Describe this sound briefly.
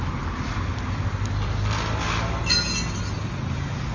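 Low, pulsing rumble of a motor vehicle engine running close by.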